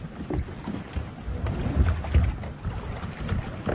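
Sounds of a kayak on the water: a few short knocks and handling noises from gear in the boat, over low wind buffeting the microphone that swells about two seconds in.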